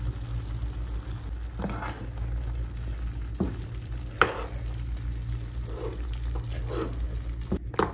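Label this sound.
frying pan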